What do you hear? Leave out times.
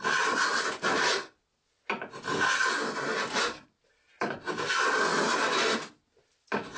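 A block plane shaving along the rough split edge of a log, truing it flat.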